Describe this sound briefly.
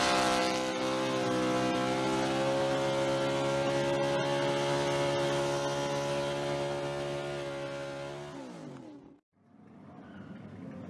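Three car burnouts one after another, each cut off sharply. First a stock car's engine revs up and is held at steady high revs, the tyres spinning.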